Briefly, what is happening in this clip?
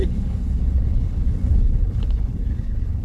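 A car rumbling at low speed over a paving-stone street, heard from inside the cabin: steady low engine and tyre rumble.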